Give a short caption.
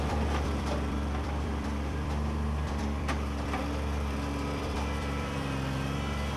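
Kubota B2601 compact tractor's three-cylinder diesel engine running steadily while the front stump bucket digs at the roots around a stump, its tone dipping and rising at times under load.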